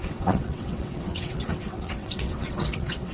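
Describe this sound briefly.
Small vivarium waterfall running: water trickling and dripping down the foam-rock background into the pool below, heard as a faint patter of many small drips, with a faint steady hum underneath.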